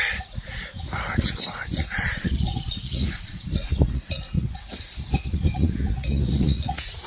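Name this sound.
cow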